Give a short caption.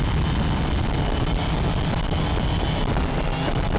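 Cheerson CX-20 quadcopter's brushless motors and propellers running steadily in flight, heard close up from its onboard camera: a steady multi-toned whine over a heavy low rumble of prop wash on the microphone.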